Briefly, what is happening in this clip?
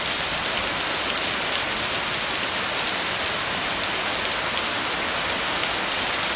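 Heavy rain pouring steadily onto flooded ground: a dense, even hiss flecked with the ticks of single drops.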